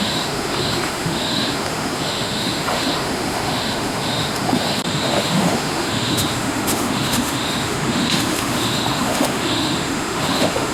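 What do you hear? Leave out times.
Water sloshing and splashing as a person wades through a shallow stream, over insects chirping in a repeated pulsing rhythm.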